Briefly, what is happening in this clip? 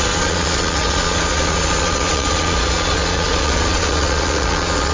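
Homemade bandsaw mill's engine running steadily under load while its band blade saws lengthwise through a pine log.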